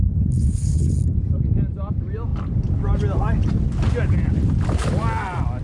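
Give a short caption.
Wind buffeting the microphone aboard a fishing boat at sea, a steady low rumble.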